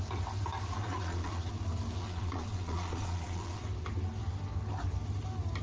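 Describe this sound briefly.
A wooden spatula stirs onion-and-tomato masala frying in a steel pot: sizzling, with scattered scrapes and knocks of the spatula against the pot and a steady low rumble underneath.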